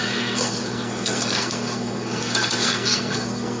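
Fresh blackberries coated in sugar and flour being stirred in a glass bowl, a utensil scraping and clicking faintly against the glass.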